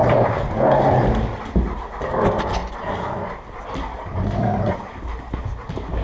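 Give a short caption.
A group of dogs at play close up: panting, with short growls and whines coming in irregular bursts and a few knocks as they jostle close by.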